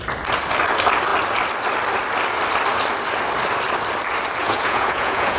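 Audience applauding, many people clapping at once; the clapping swells up within the first half second and then holds steady.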